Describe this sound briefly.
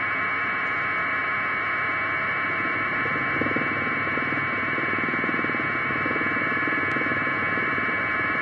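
Steady hiss with a constant hum, unchanging throughout and without voices.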